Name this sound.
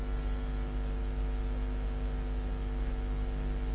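mains hum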